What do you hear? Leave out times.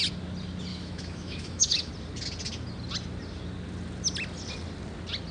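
Birds giving short, sharp, high chirps, each dropping in pitch, scattered irregularly and often, over a steady low hum.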